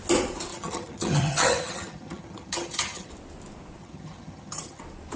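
A few faint, scattered taps and light handling noises as a hollow styrofoam model building is turned and set against the cutting mat.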